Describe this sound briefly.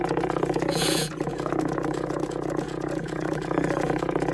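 Soprano saxophone fitted with plastic tube extensions, played in an extreme low range.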